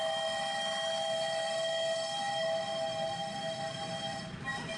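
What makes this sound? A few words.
steam whistle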